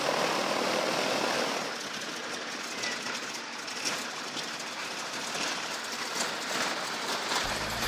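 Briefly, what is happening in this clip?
A North American Harvard's nine-cylinder Pratt & Whitney R-1340 radial engine running with its propeller turning.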